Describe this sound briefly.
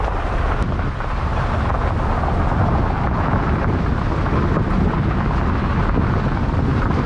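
Steady rumbling noise of a car driving slowly along a dirt track, picked up by a camera mounted on the outside of the car, with wind on the microphone.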